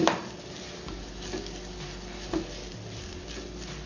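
Diced turkey sausage and onion sizzling in a small saucepan as a silicone spatula stirs them, with three short knocks of the spatula against the pan.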